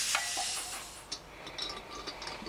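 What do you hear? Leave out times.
Aerosol spray can spraying at a diesel engine piston: a run of short spurts.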